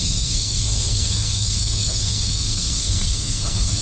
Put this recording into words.
Cicadas cry, Traffic Sound, hot weather, Road construction Sound, Sony PCM D50+ Soundman OKM II